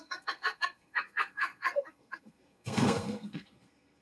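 A person laughing: two runs of quick, rhythmic ha-ha pulses, followed about three seconds in by a short, loud burst of noise.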